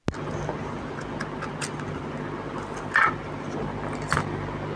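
Scattered light clicks and taps from handling the opened plastic case and metal-shielded circuit board of a small switch-mode power supply, the loudest about two and a half seconds in, over a steady low hum. Just after the start, two sharp clicks bracket a brief dropout.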